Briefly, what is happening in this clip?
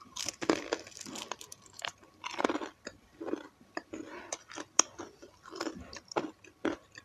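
Close-miked chewing of crispy deep-fried chicken feet: irregular crunching crackles and wet mouth sounds as the fried skin breaks between the teeth.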